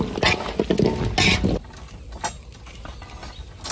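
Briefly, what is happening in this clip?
A metal spoon scraping and clinking against a large metal basin as chopped vegetables and spiced meat are tossed together.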